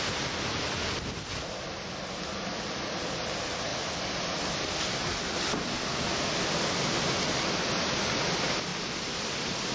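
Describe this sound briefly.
Hurricane-force wind and heavy driving rain.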